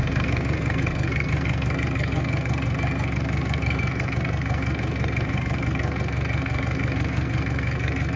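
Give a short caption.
Toyota 1DZ-II four-cylinder diesel forklift engine idling steadily.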